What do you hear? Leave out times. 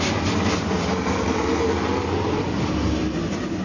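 Classic V8 race cars driving past one after another, their engines running loud and revving up and easing off.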